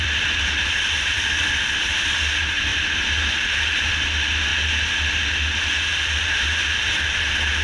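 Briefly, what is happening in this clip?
Steady rush of wind and road noise from a motorcycle cruising at highway speed, with a constant low rumble underneath.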